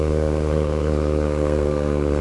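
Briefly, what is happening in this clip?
Yamaha WR155R's single-cylinder engine running at a steady pitch under even throttle while the bike is ridden.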